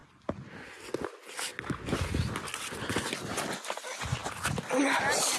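Footsteps and rustling over dry leaves and grass, with scattered light knocks. A louder rustle close to the microphone comes near the end.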